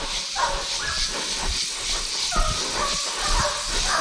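Hunting dog barking over and over, about two barks a second, as it bays on a wild boar. A couple of sharp knocks come near the end.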